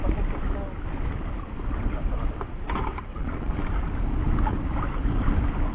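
Wind and sea noise around a small outrigger fishing boat, a steady low rumble, with a few faint clicks as the handline is hauled in.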